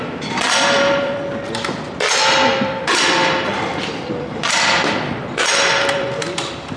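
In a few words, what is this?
air rifle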